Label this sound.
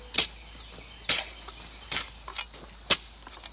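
hoe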